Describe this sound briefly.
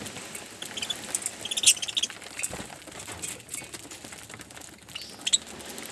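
A flock of budgerigars chattering, with bunches of high chirps coming and going, and wings flapping as birds flutter up and land.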